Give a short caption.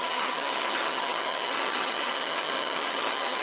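Fire-service machinery running: a steady high whine over a rushing noise that grows louder.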